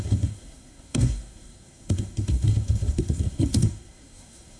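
Computer keyboard typing: a short run of keystrokes, a single louder key strike about a second in, then a longer run of keystrokes from about two seconds in that ends in another louder strike.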